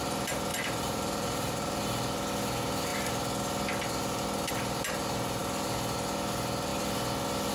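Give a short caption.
A steady motor hum with several tones runs throughout, the loudest sound. Scattered sharp metallic clicks and ticks, about a dozen in all, come from the breaker bar and socket as they turn the 3/4-inch grade 8 bolt of a home-made bushing press tool, slowly pushing a stubborn lower control arm bushing out of the frame.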